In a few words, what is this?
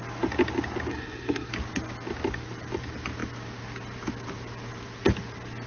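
computer keyboard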